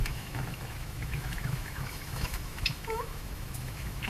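A domestic cat gives one short, quiet meow about three seconds in, over faint scattered ticks and taps.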